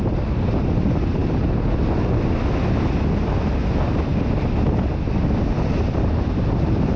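Wind and road noise on the microphone of a camera riding on a moving car: a steady rushing with a low rumble underneath.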